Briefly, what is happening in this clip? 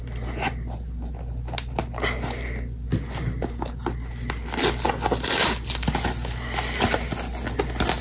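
Plastic wrapping and cardboard of a Pokémon card box being torn and crinkled open by hand.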